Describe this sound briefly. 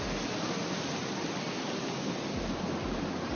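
Water rushing over a low stone weir, a steady, loud churning hiss of white water close to the microphone.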